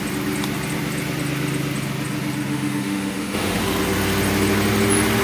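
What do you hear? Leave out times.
Pickup truck engine running steadily as the truck drives slowly past on a dirt track.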